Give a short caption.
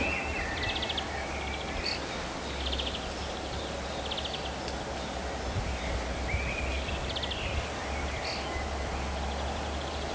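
Small songbirds chirping and trilling in short phrases, over a steady low rumble.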